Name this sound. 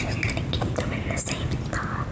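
whispering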